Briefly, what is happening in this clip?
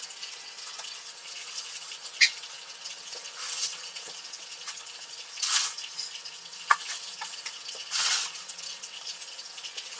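Handfuls of wet, washed sand dropped and patted into an empty glass aquarium: irregular wet splats and pats, a dozen or so, with a few sharp clicks among them.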